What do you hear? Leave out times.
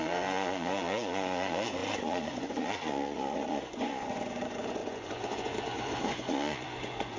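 On-board sound of a KTM off-road dirt bike's engine, revving up and down over and over as the throttle is worked along a trail.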